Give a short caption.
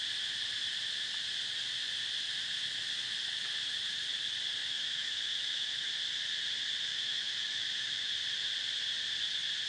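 Steady chorus of insects: one unbroken high-pitched drone with a fainter, lower tone beneath it.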